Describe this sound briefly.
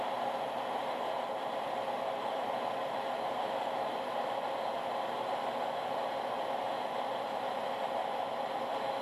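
Metal lathe running steadily while turning a bushing held between centers: an even machine whir with a constant hum, unchanging throughout.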